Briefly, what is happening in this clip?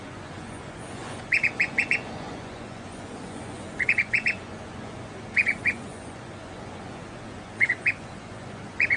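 Domestic duckling peeping in quick runs of three to five high, short peeps.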